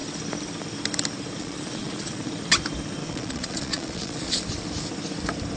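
Bamboo pole creaking and clicking under a climber's hands and feet: a few short sharp clicks and squeaks, about a second in, near the three-second mark and twice later, over a steady high insect drone.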